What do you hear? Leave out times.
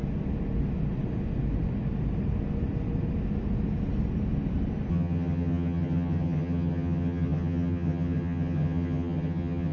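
Steady cabin noise of an Airbus A320-family airliner on approach, heard from a window seat: a low rumble of engines and airflow with a faint steady hum.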